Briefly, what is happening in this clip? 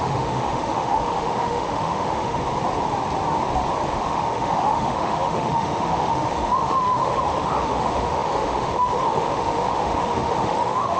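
Heavy rain falling steadily onto floodwater that covers a street, a dense, even pattering on the water's surface.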